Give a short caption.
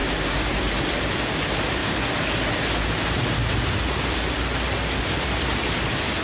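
Heavy rain pouring steadily as a continuous hiss, with vehicles driving through the flooded road.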